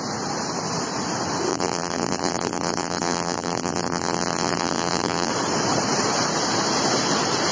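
Flash-flood runoff rushing down a rocky wadi channel: a steady rush of water that swells slightly, then cuts off abruptly near the end.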